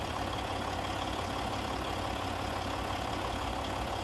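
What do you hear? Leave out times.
An engine idling steadily, its even hum unchanging throughout.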